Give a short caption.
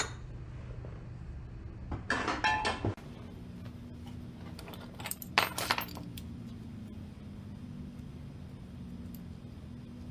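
Small metal carburetor parts and an open-end wrench clinking and rattling as they are handled and set down on the workbench.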